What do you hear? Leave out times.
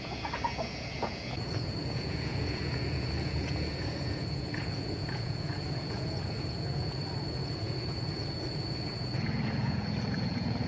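Rural outdoor ambience: a steady high-pitched insect drone.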